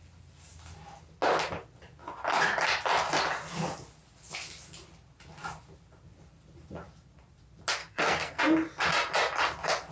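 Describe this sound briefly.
Irregular rustling and crinkling of plastic with sharp clicks and knocks, in bursts separated by short pauses, as a plastic plant pot and cucumber seedling are handled.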